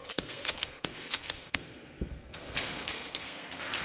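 Airsoft guns firing single shots in quick, irregular succession: about a dozen sharp cracks, thickest in the first two seconds, with softer ones after.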